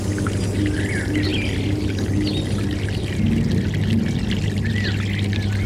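Continuous soft trickling water with a few low, steady held tones underneath and faint short chirps scattered above.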